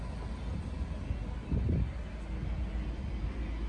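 Low steady outdoor background rumble, with a brief louder swell about two seconds in.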